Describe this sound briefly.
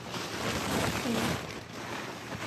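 Rustling and crinkling of a freshly cut-open package being handled, continuous and uneven in loudness.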